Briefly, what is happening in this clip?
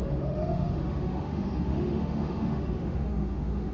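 Inside a 2005 Mercedes-Benz OH1728 bus under way, with a steady engine and road rumble. The rumble eases off for a while.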